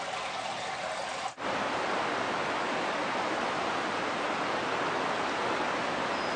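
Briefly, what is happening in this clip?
Flash floodwater rushing past in a steady, even noise.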